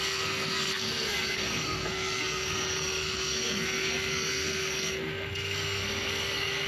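Steady machine hum, a constant mid-pitched tone over an even hiss, with no strokes or breaks.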